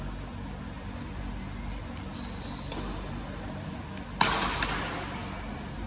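Badminton rackets striking the shuttlecock in a doubles rally: two sharp hits about half a second apart about two-thirds of the way through, the first the loudest, ringing in the hall. A brief high squeak comes a little before the middle, over a steady background hum.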